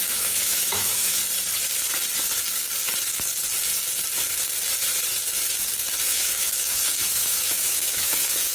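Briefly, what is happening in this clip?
Sliced onions sizzling steadily in hot oil and ghee in an aluminium pressure cooker while a spatula stirs and scrapes them, with scattered light clicks of the spatula against the pot.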